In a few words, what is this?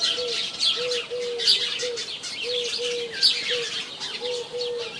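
birds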